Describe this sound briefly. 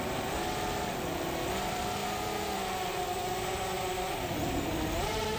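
FPV racing quadcopter's motors and propellers whining, heard from the onboard camera. The pitch swoops up and down continually as the throttle changes.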